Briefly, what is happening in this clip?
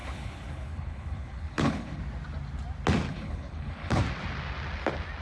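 Aerial firework shells bursting overhead.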